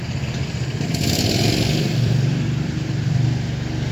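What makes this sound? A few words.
UTV engine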